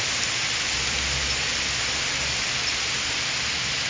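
Heavy thunderstorm rain falling steadily on trees and leaves, an even hiss, with a low rumble swelling briefly about a second in.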